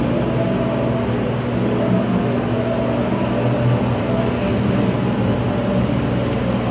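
Steady low mechanical hum, continuous and unchanging.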